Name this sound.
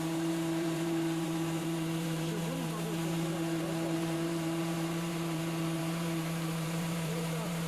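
orbital sander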